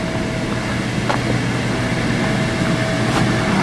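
Snow foam machine's blower running steadily, a continuous hum with a thin steady whine, as it shoots foam flakes. Two short clicks sound, about a second in and near the end.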